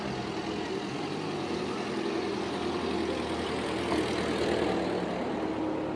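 Engines of vintage cars driving slowly past, a steady low engine hum. It grows loudest about four to five seconds in, as an old wooden-bed pickup truck passes close by.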